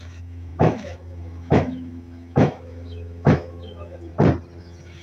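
Sharp knocks repeating evenly a little faster than once a second, six in all, over a faint steady low hum.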